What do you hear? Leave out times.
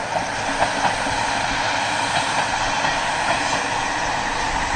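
Yodo Line diesel train running along the track, a steady low rumble with wheel noise and a high, steady squeal.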